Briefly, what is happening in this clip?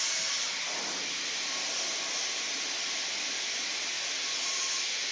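Twin-blade automated circular sawmill running loudly while sawing a spruce log.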